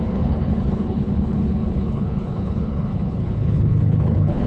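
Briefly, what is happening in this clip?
MAN NG313 articulated city bus running.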